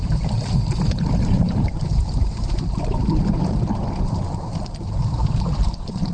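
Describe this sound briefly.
Underwater ambient noise picked up by a dive camera: a steady rushing, trickling water sound with no distinct events.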